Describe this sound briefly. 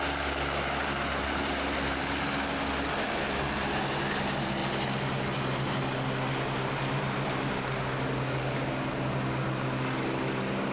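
AgustaWestland AW109 twin-turbine helicopter lifting off and climbing away, with steady rotor and turbine noise.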